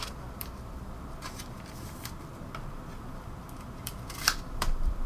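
Trading cards being handled off camera: faint, scattered short clicks and rustles, growing busier near the end.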